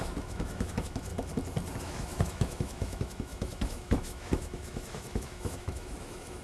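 Wet hands patting and pressing a sticky biscotti dough log flat on a wooden board: many soft, irregular pats and sticky smacks.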